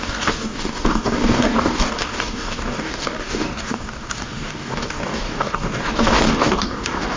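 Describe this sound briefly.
Ibis Ripley AF mountain bike ridden slowly over rooty, technical singletrack: tyres rolling over dirt and roots.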